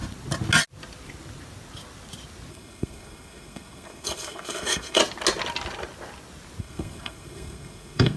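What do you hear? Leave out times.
A perforated metal skimmer scraping and knocking against the sides of an aluminium pot while stirring and fluffing steamed rice. It comes in scattered strokes and clatters with pauses between them.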